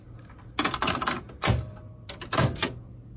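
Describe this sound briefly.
A cassette tape being loaded into a Marantz cassette deck.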